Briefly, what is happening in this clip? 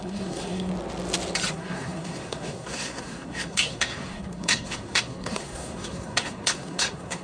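Ham, egg and toast frying on a flat steel griddle with a steady sizzle, with sharp clicks and scrapes of a metal spatula on the griddle.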